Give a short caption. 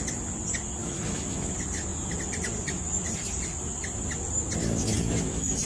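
Hummingbirds at a nectar feeder.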